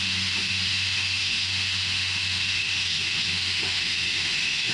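Steady high hiss with a faint low hum underneath, unchanging throughout.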